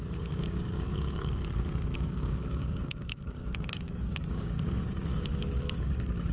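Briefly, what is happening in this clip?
Off-road side-by-side UTV engine running steadily.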